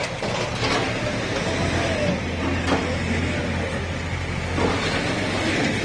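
Backhoe loader's diesel engine running steadily under load as its arm pushes down a brick wall, with a few knocks and crashes of falling masonry and rubble.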